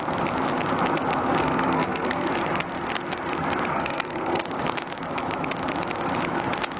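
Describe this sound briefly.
Steady hum of a vehicle engine running, with no sharp events.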